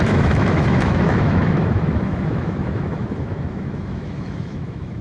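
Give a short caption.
Demolition charges set off in quick succession along a long highway overpass: a dense crackling blast over a heavy low rumble as the structure drops.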